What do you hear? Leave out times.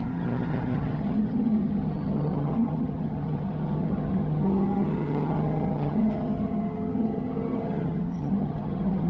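Race car engine running hard under load.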